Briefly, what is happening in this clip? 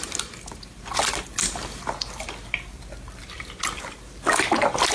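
Hands squeezing and pressing slime, giving a stream of wet clicking, popping and squelching sounds.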